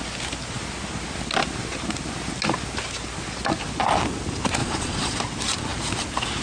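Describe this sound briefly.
Small campfire of split sticks crackling.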